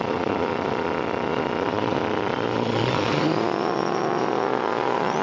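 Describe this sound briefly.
Diesel pickup drag truck's engine running at the starting line.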